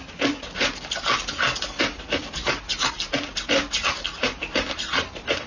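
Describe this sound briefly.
Hard clear ice being bitten and crunched in the mouth close to the microphone.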